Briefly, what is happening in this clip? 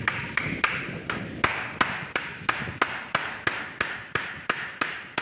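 Hammer tapping a frame-fixing anchor screw through a uPVC window frame into its drilled wall hole.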